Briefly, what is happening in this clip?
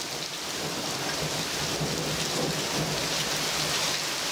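Heavy rain pouring steadily onto trees and leaves during a thunderstorm, a dense, even hiss, with thunder rumbling low beneath it.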